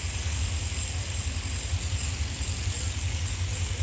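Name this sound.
diesel locomotive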